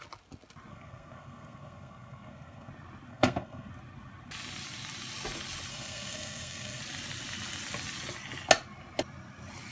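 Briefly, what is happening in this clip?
Sliced meat sizzling and frying on the hot grill plate of a hot sandwich maker.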